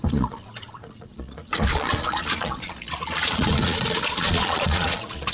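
Water splashing and sloshing in a bass boat's livewell as an arm reaches in to grab a bass, starting suddenly about one and a half seconds in.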